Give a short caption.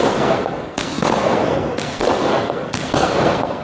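Multi-shot aerial fireworks cake firing. There is a sudden rush of noise at ignition that fades.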